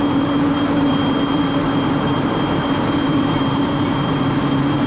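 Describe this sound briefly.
A local train running at speed, heard from inside the passenger carriage: a steady running noise with a constant hum and a faint high whine.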